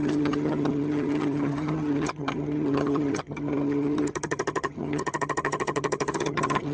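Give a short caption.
A steady mechanical hum, broken off briefly a few times.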